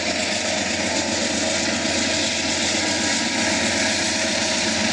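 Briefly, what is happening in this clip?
Amtrak passenger train passing below.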